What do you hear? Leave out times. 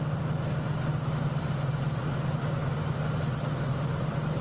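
Claas Tucano 420 combine harvester running steadily while cutting and threshing wheat, a constant low engine and machinery drone.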